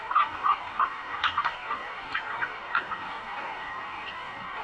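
Close-miked chewing of a mouthful of rice eaten by hand: a quick run of short wet mouth clicks and smacks, thinning out after about three seconds.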